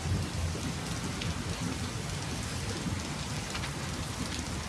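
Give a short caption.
Heavy rain falling steadily and pattering on the ground, with a low rumble underneath that sits like distant thunder.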